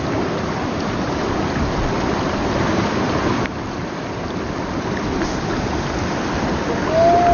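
Shallow river water rushing steadily over rocks. A single short whistle-like note rises and falls about seven seconds in.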